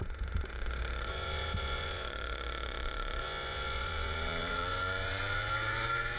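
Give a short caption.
Go-kart engine heard from the driver's seat, its pitch holding and dipping slightly early on.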